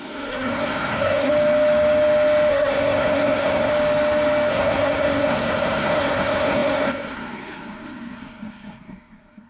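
Vacuum cleaner switched on, its motor whine rising to a steady pitch over a loud rushing hiss as it sucks lime sediment out of the bottom of an electric water heater tank through a tube. About seven seconds in it is switched off and winds down, the whine falling in pitch.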